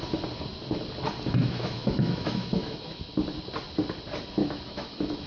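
Footsteps walking briskly on a hard painted concrete floor, about two steps a second, with a couple of heavier footfalls about one and a half seconds in.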